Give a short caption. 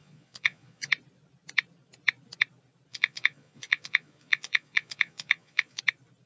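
Typing on a computer keyboard: irregular, sharp key clicks, often in quick pairs and threes, over a faint steady low hum.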